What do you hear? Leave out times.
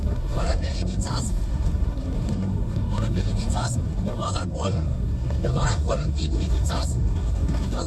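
Rally car's engine running at speed on a gravel stage, heard from inside the cabin over a heavy rumble of tyres on gravel. The engine note holds steady.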